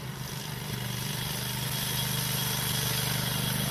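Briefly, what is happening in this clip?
John Deere 318 garden tractor, repowered with a 20 horsepower Honda engine, running steadily while pushing dirt with its front blade.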